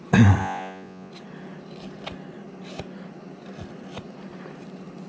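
Carving knife shaving a very hard wooden figure: light scraping cuts with scattered small clicks as the blade takes thin shavings. A short voice sound about half a second in is the loudest thing.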